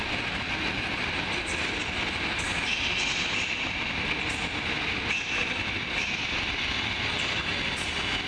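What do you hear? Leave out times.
Passenger coaches of a locomotive-hauled train rolling past close by, a steady loud rumble of wheels on rails with repeated clicks over the rail joints.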